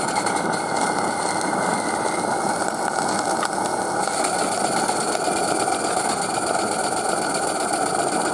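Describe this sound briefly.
Gas-fired Maxitrak Allchin 3/4-inch live steam model traction engine running in neutral on its first static running-in: a steady fast mechanical clatter over the roar of its gas burner.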